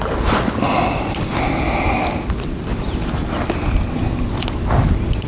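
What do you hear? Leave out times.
Fishing rod and spinning reel being handled.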